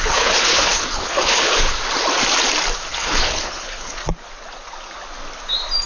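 Stream water rushing and splashing, swelling about once a second, with a single sharp click about three and a half seconds in.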